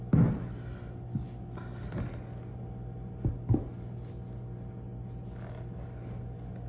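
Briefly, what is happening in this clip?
A handful of short knocks and thuds as a plastic mixing bowl and a silicone loaf mold are moved and set down on a tabletop.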